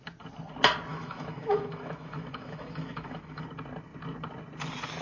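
Antique horn gramophone being set to play: clicks and knocks as the reproducer arm is handled, with a sharp click about half a second in, over the low hum of the spinning turntable. About four and a half seconds in, the needle settles into the groove of the 78 rpm record and surface hiss and crackle begins.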